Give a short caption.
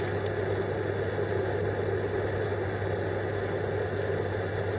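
Portable gas canister camping stove burning under an aluminium pot, a steady even roar with a low hum.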